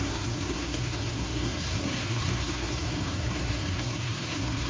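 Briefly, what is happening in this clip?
Pieces of rui fish frying in onion masala in a nonstick pan, a steady sizzling hiss, with a wooden spatula turning and scraping them. A faint steady hum runs underneath.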